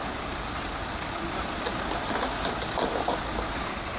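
Steady low rumble of vehicle engines. A quick run of sharp metallic clinks and knocks comes from about two and a half to nearly three and a half seconds in.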